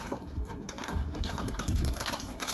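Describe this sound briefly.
Plastic pouch of dog food crinkling and crackling as it is handled, in quick irregular clicks.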